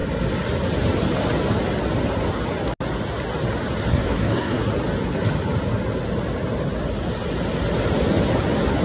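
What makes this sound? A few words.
ocean waves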